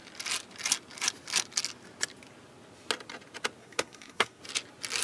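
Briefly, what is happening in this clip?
Precision screwdriver backing the screws out of a MacBook Pro's metal bottom case: runs of quick, sharp high ticks and small scrapes, with short pauses between them.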